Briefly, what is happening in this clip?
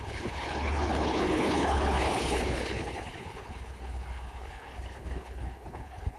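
Class 175 diesel multiple unit passing at speed.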